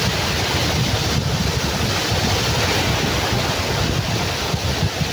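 Waves breaking and washing over a rocky shore, a steady rushing hiss, with strong wind buffeting the microphone and a heavy rumble underneath.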